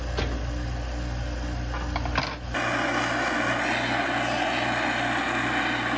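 A vacuum casting table's pump runs with a steady low hum and a few light clicks. About two and a half seconds in, it cuts to a torch flame hissing steadily and somewhat louder as it melts sterling silver in a melting dish.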